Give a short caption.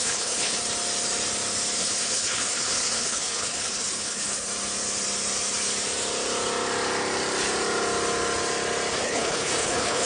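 A high-pressure cold-water washer spraying from its gun with a steady hiss, over the steady hum of its 48-volt pump run at full pressure.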